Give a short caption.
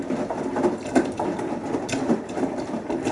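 Beko WMB81445L front-loading washing machine tumbling its drum in the main wash: the motor turning the drum, with wet laundry churning and splashing in the raised water level.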